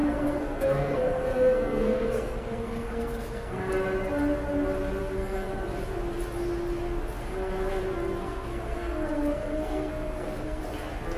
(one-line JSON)
{"title": "Alexanderplatz, Tunnel under s-bahn track - Tunnel under s-bahn track", "date": "2010-02-02 13:07:00", "description": "(Pipes, someone playing something, binaurals)", "latitude": "52.52", "longitude": "13.41", "altitude": "41", "timezone": "Europe/Berlin"}